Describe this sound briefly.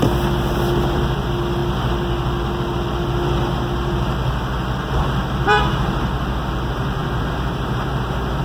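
Car engine idling, a steady low hum heard inside the cabin of the stopped car.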